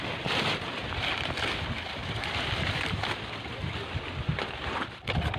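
Dry corn stalks and leaves rustling and crackling as someone pushes through them, a steady papery rustle with many short crackles.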